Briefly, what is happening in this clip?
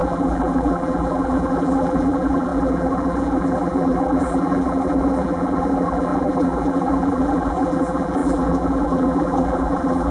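Steady cabin drone of an Airbus A320 airliner in flight, with engine and airflow noise heard from a window seat.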